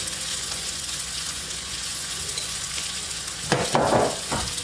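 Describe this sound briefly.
Prawns sizzling steadily in oil in a nonstick pan, the water cooked off so they fry in the separated oil.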